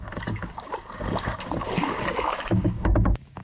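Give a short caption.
Double-bladed paddle strokes pulling a skin-on-frame kayak through calm water: splashing and dripping that swell and fade with each stroke.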